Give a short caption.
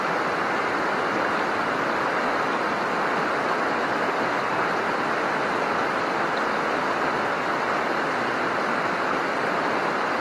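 Shallow, rocky river babbling over stones: a steady, even rush of flowing water with no separate events.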